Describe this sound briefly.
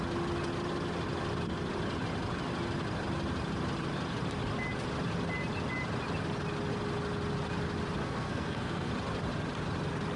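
Steady low rumble of a motor vehicle's engine running.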